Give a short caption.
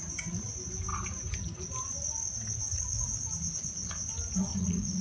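Steady high-pitched insect chirring, with scattered soft clicks of cats chewing shredded chicken.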